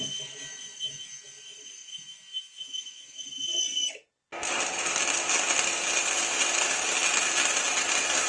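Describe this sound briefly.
Small DC motor of a homemade MIG wire feeder running with a steady whine, driving welding wire out through the torch.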